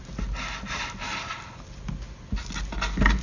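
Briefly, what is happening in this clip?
Soft bread dough being worked on a wooden cutting board: hands folding and pressing the dough, and a knife cutting through it into portions. Irregular rubbing and rustling, with a few dull knocks of the knife or hands on the board.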